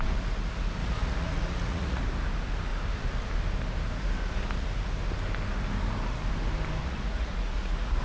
boundary stone, Italy, Slovenija - flows and borders
walk around boundary stone at the location between Italy and Slovenija, winds through poplar grove and sea waves softly flow together ... borders ”that are not” ...